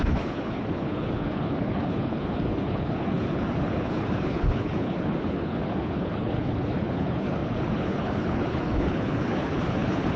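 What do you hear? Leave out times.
Steady rushing noise on the open river, with a few brief knocks.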